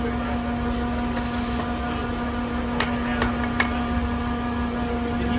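Cementech volumetric concrete mixer truck running with a steady hum, with three sharp knocks a little past halfway.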